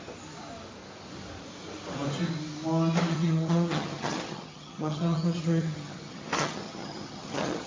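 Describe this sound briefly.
Electric radio-controlled touring cars racing on a carpet track.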